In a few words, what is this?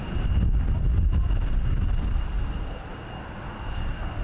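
wind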